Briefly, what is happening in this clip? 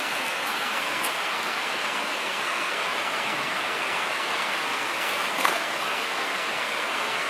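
Steady rushing of flowing river water, even and unbroken, with a few faint clicks scattered through it.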